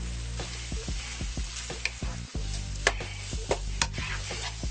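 Diced chicken breast, onion and celery sizzling in a nonstick frying pan while a wooden spoon stirs them, with a few sharper scrapes and clicks of the spoon against the pan.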